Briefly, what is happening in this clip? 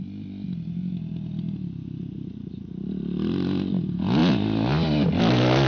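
Dirt bike engine revving up and down as it rides through a rhythm section of jumps.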